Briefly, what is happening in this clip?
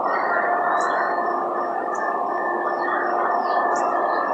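Songbirds chirping in the trees.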